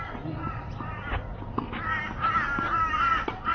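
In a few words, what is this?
bird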